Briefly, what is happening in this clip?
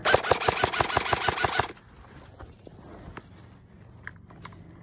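Airsoft rifle firing on full-auto in two rapid bursts.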